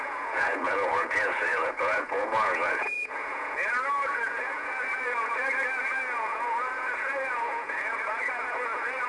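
Distant voice received on a Galaxy CB radio, coming through steady static with a thin, narrow telephone-like sound and too garbled to follow; the voice starts about half a second in. A short high beep sounds about three seconds in.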